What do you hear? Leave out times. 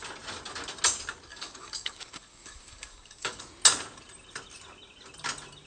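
Rebar being tied with steel tie wire and pliers: scattered metallic clicks and scraping as the wire is wrapped and twisted around the bars.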